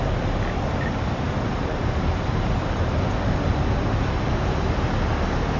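Idling vehicle engines: a steady low rumble with street noise over it.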